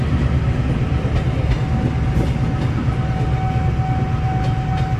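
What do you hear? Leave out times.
A train's diesel engine running steadily close by, a loud low rumble.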